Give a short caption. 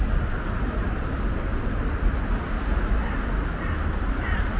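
Outdoor ambience: a steady low wind rumble on the microphone.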